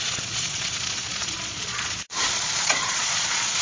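Soaked sago pearls sizzling as they fry in hot ghee in a pan, poured in and stirred with a spatula. The sound drops out for an instant at an edit about two seconds in, then the sizzling resumes a little louder.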